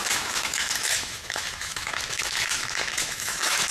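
White packaging wrapping being unwrapped by hand: a string of irregular crinkles and crackles, the loudest a little before the end.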